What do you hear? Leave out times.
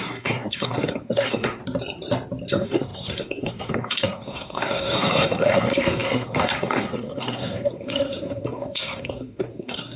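Soft blue-tinted ice being bitten and chewed, with many small crackles and clicks and meltwater dripping.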